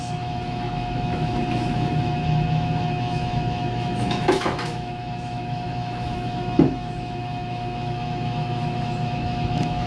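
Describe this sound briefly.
Scattered knocks and clatters from handling rock-hard frozen food in a refrigerator freezer, a few sharp ones standing out, over a steady electrical hum.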